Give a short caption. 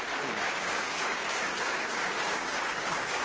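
A large theatre audience applauding steadily, many hands clapping at once.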